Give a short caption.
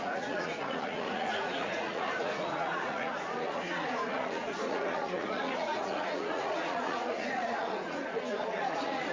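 Many people talking at once in a room: a steady hubbub of overlapping conversations, with no single voice standing out.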